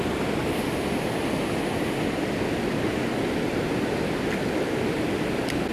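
Steady rush of river water churning through a concrete dam spillway, with a faint click about five and a half seconds in.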